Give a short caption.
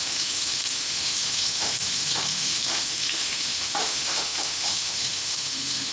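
Grated-potato and minced-pork fritters deep-frying in a pan of hot oil, a steady crackling sizzle as they are turned in the oil with chopsticks.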